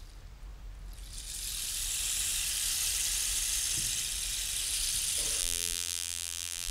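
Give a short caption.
Rain stick: pebbles or seeds trickling down the inside of a long tube, heard as a steady hiss like falling rain.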